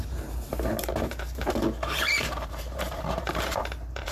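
Gloved hands working the lid off a small cardboard trading-card box: cardboard sliding and scraping against cardboard, with light taps and a brief squeaky scrape a little over two seconds in.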